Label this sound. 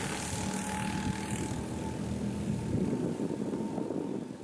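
go-kart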